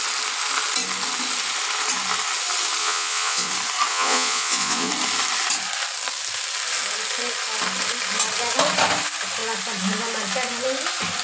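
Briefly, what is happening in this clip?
Okra frying in hot oil in a metal kadhai, sizzling steadily, while a metal spatula stirs it with scattered scraping clicks against the pan.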